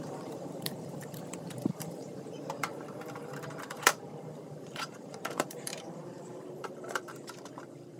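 Scattered clicks and knocks of hard plastic as a toy karaoke microphone stand's pole is handled and pushed into its base, the loudest knock about three and a half seconds in.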